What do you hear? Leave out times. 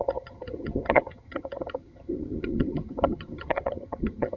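River current picked up underwater through an action camera's waterproof housing: a steady, muffled low rumble of flowing water with many irregular clicks and ticks throughout.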